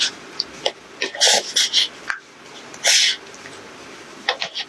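Thin steamed rice-noodle sheet being peeled off a metal baking tin and folded: short hissy, sticky peeling sounds with a few sharp clicks.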